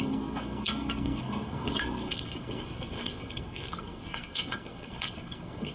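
Close-miked mukbang eating sounds: chewing, with sparse wet mouth clicks and lip smacks, the sharpest one about four and a half seconds in.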